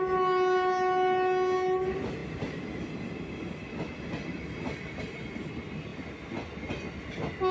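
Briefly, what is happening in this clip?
WAG-5 electric locomotive's horn sounding in long, steady single-pitched blasts.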